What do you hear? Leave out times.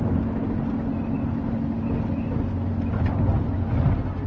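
A vehicle's engine running steadily under road noise.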